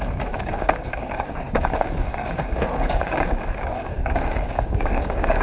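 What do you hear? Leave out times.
Mountain bike descending fast on a dirt trail covered in leaves: wind buffets the camera's microphone with a steady low rumble, and the tyres roll over dirt and leaves, with scattered sharp knocks and clatter from the bike over bumps.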